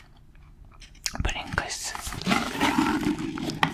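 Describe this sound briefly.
Close-up mouth sounds of eating.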